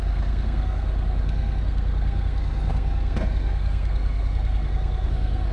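Motorcycle engine idling steadily, heard close up, with a strong low note.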